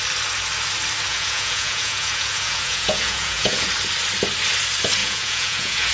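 Beef and spices sizzling as they fry in a metal wok, with a steady hiss. A wooden spatula stirs them, knocking and scraping against the pan several times in the second half.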